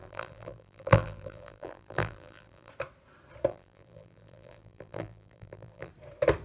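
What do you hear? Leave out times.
Hard plastic case parts of a Milwaukee M12 radio being handled and fitted together on a silicone mat: irregular knocks and clicks with rubbing and scraping between them.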